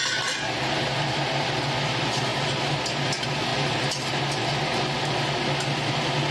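Saucepan of pork and napa cabbage boiling hard on a gas burner: a steady, loud bubbling hiss, with a few light clicks of metal tongs against the steel pan about three to four seconds in.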